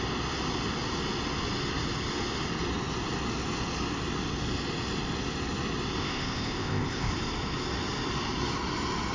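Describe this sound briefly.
Propane torch burning with a steady, unbroken rushing noise as it heats a soldered valve on copper heating pipe to melt the solder free.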